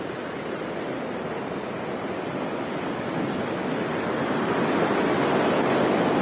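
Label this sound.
ocean waves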